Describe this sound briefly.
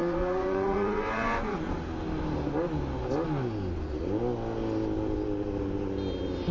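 Kawasaki Z900's inline-four engine under way. It holds a low steady note.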